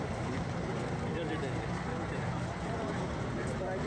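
Indistinct chatter of people talking over a steady outdoor background hum.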